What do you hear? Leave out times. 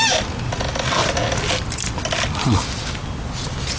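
A zip tie being pulled tight in short zipping pulls, its ratchet clicking through the head, among light handling clicks and knocks.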